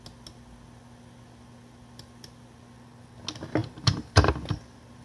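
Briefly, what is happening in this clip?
Fingers tapping and clicking on a device close to the microphone: a few faint isolated clicks.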